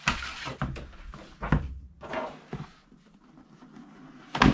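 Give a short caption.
Handling and opening a cardboard headphone box: irregular taps, scrapes and rustles of card and paper.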